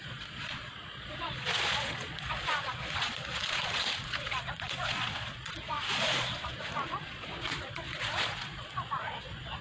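Scattered rustles and crackles of dry leaf litter, with a few sharp clicks, the loudest about three and a half seconds in, and faint short chirps.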